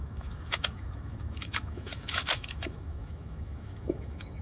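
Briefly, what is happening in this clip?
Shotgun being handled and its action worked.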